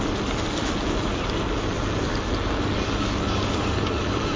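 Steady rush of wind and tyre noise from an electric bike rolling along a tarmac path, with a faint low hum underneath.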